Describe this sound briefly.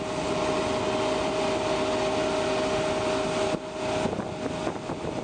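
A 1999 International digger derrick truck's engine and hydraulic system run with a steady whine as the boom is lowered and stowed.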